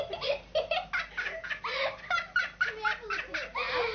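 A young girl laughing hard, a rapid run of high-pitched laughs.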